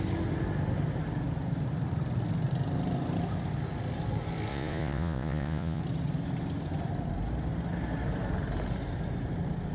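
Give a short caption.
Street traffic.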